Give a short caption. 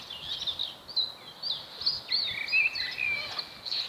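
Small birds chirping.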